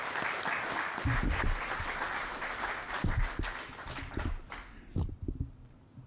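Audience applauding, dying away about four and a half seconds in. Several low thuds come from the microphone stand being handled.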